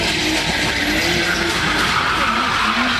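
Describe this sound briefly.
Drift cars sliding through a corner: a continuous tyre squeal, with the engines revving up and down again and again as the drivers hold the slide.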